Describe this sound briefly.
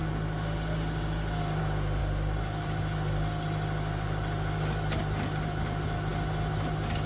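Diesel engine of a John Deere 120 excavator running steadily at a constant speed.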